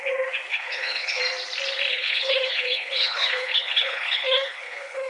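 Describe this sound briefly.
Frog chorus building up.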